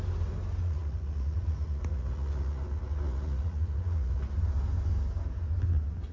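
Otis passenger elevator car travelling, a steady low rumble inside the car that drops away sharply about five and a half seconds in as the ride ends. A faint click about one and a half seconds in and a few more near the end.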